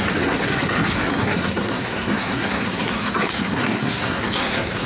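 Coconut-milk stew boiling in a metal pot, a steady bubbling of many small pops, as a plastic spatula stirs through the chunks of taro and vegetables.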